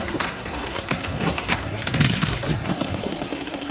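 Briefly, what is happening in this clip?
A large oak tree cracking and crashing down through the surrounding branches as it is felled.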